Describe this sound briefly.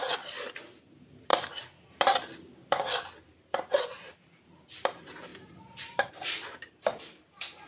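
Metal spoon scraping and knocking sauce out of a black wok, in sharp irregular scrapes and clacks.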